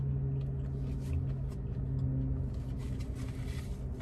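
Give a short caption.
Steady low hum of a car's engine running.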